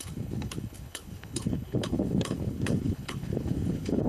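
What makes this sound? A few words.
hammering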